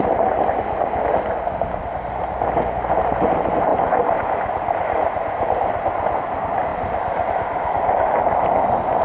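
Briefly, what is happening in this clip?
Motorcycle engine running continuously as the bike rides over a rough dirt trail, with wind rumble on the microphone.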